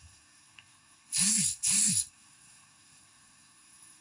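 A woman's voice: two short voiced sounds, a word and a laugh, each rising and falling in pitch, starting a little over a second in.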